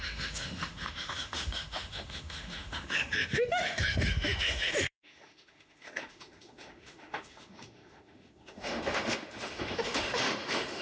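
People laughing in quick, pulsing bursts, with a short squeal just before the laughter cuts off abruptly about five seconds in. After a quiet stretch, laughing starts again near the end.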